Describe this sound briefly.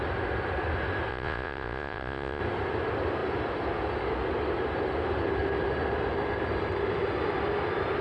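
Boeing 777-300ER's two GE90-115B turbofans at take-off thrust: a steady jet roar with a thin high whine, as the airliner accelerates down the runway away from the listener.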